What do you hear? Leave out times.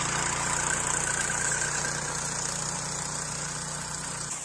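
Walk-behind snowblower engine running steadily while throwing snow.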